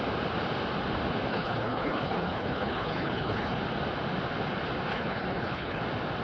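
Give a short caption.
Heavy Pacific surf breaking and washing over rocks, a steady, unbroken rush of water, heard through tape over the microphone, which leaves it dull with little hiss at the top.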